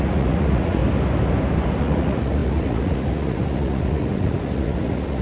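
Steady noise of wind and ocean surf, heaviest in the low end, with wind rumbling on the microphone.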